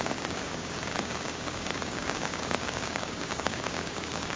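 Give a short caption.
Steady rain falling: a dense, even spatter of drops that goes on without a break.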